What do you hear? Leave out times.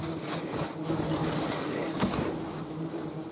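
A flying insect buzzing steadily.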